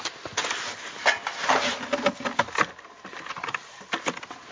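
Handling noise: scattered clicks, knocks and rustles as a handheld camera is moved about.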